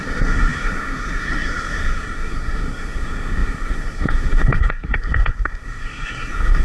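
Wind rushing over a ride-mounted action camera's microphone while it moves along a road. A cluster of sharp knocks and rattles comes about halfway through, with a couple more near the end, as the camera's mount jolts over the broken pavement.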